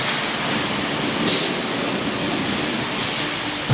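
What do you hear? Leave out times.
Hydraulic log carriage rolling along its rails with a log, a steady mechanical noise with a faint hum and scattered light clicks and knocks.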